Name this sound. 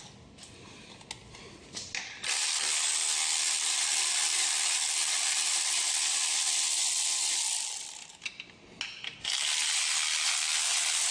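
ratchet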